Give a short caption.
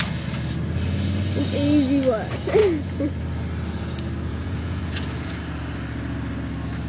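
Toyota LandCruiser 70 Series ute's engine pulling under load through soft beach sand with a boat trailer in tow, its tyres let down for traction.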